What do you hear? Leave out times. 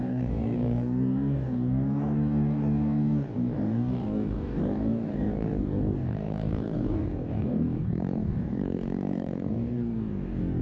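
Snow bike (a dirt bike with a snow track kit) engine running hard under load, its revs rising and falling continually as it is ridden through deep snow, heard close up from the bike.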